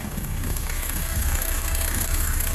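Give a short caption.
Toyota Coaster HD30's 12H straight-six diesel engine idling steadily.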